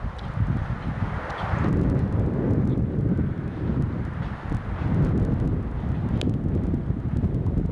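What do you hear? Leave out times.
Strong gusting wind buffeting the camera's microphone: a low, uneven rumble that swells and drops with each gust, in gusts of about 40 mph.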